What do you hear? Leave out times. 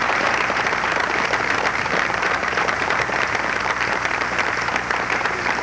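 Audience applauding steadily and at length, a dense even clatter of many hands.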